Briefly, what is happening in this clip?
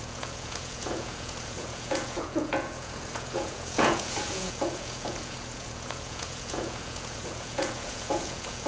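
Diced onions sizzling in oil in a stainless steel sauté pan, with a steady hiss, while a wooden spoon stirs them in short, irregular scrapes and knocks against the pan.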